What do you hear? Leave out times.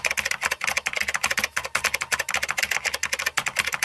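Fast typing on a computer keyboard.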